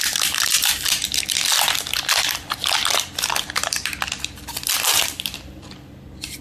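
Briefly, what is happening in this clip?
Foil wrapper of a Magic.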